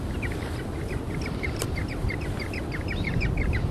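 A small bird chirping: a quick, even run of short high chirps, about five a second, over a low wind rumble, with one sharp click about two seconds in.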